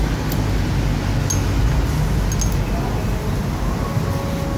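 A few light metallic clinks as the clutch plate and spacer shims of a car air-conditioning compressor are lifted off its shaft, over a steady low hum. Shims are being removed to close up a clutch air gap that has grown too large.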